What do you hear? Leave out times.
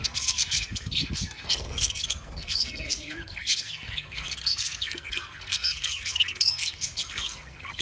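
Flock of budgerigars chirping without a pause, many short calls overlapping.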